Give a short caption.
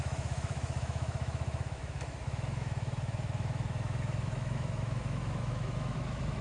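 A motorcycle engine running steadily under way.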